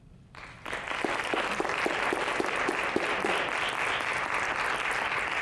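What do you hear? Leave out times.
Audience applause.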